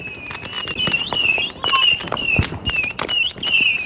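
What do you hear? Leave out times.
Fireworks going off.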